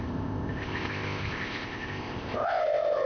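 A motor vehicle running steadily. About two seconds in, a loud, slightly wavering high tone sets in and holds for over a second.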